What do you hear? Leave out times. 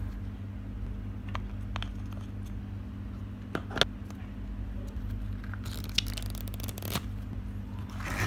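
Unboxing handling noise: a cardboard box and plastic packaging being opened and handled, with scattered bursts of tearing, crinkling and rustling and a few sharp clicks and taps. A steady low hum runs underneath.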